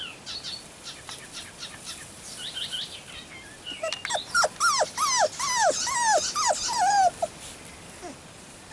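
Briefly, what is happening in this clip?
Young puppies, about four and a half weeks old, yelping while they play-fight: several runs of short, high yelps that fall in pitch.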